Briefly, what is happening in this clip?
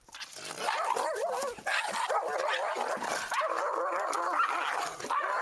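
Dogs barking, yipping and whining almost without pause as a German Shepherd and a small red dog scuffle by a parked car.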